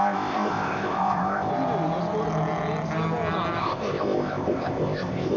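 Folkrace cars' engines running hard on the track: a steady, high-revving drone, with the pitch wavering slightly as they lift and accelerate.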